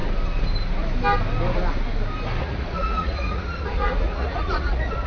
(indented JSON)
{
  "title": "West fangbang Road, Shanghai - walking in the Street",
  "date": "2013-12-03 13:43:00",
  "description": "Fair, The crowd gathered on the street, Voice chat, Traffic Sound, Binaural recording, Zoom H6+ Soundman OKM II",
  "latitude": "31.22",
  "longitude": "121.48",
  "altitude": "10",
  "timezone": "Asia/Shanghai"
}